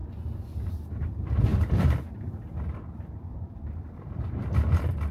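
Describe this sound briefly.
Tesla Model Y driving. As an electric car it has no engine note, only a steady low road and tyre rumble.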